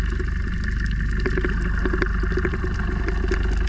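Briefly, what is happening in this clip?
Muffled underwater rumble and steady hum picked up by a submerged camera.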